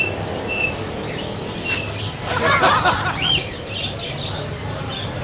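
Caged birds in a pet bird shop chirping: short, high, clear chirps repeated about every half second, then a busier patch of calls and murmur around two and a half seconds in, over a steady low hum.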